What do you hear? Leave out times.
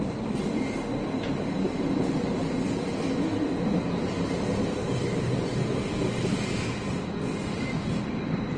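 Train running on rails.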